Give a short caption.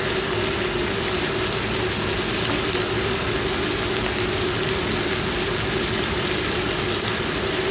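Chopped meat and onions sizzling steadily in a frying pan, with a steady low hum underneath.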